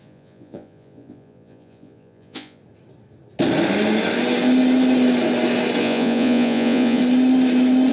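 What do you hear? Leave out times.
Kitchen mixer grinder (mixie) grinding roasted peanuts and niger seeds with spices. A few light clicks and knocks come first.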